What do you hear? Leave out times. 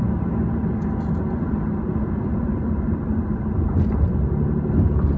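Steady low rumble of a moving car's engine and tyres on the road, heard from inside the cabin.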